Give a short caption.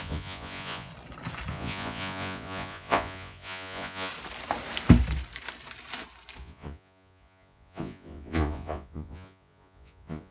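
Crumpled newspaper packing and bubble wrap rustling and crinkling as they are pulled out of a cardboard box, in irregular handfuls.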